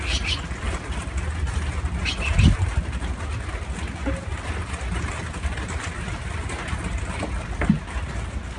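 Puppy whimpering in a few short, high squeaks at the start and again about two seconds in, with a couple of soft knocks later and a low hum underneath.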